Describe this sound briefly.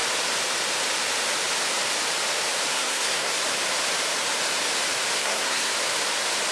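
Kuang Si Waterfall's tiered cascades pouring over travertine ledges into a pool: a steady, full rush of falling and splashing water.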